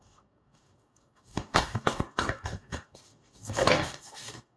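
Oracle cards being handled: a quick run of sharp card snaps, about six a second, then a papery rasp lasting about a second as cards slide against one another.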